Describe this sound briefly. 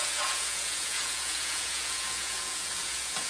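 Beef chunks frying in a skillet over a gas flame with a steady sizzle, stirred with a metal spoon.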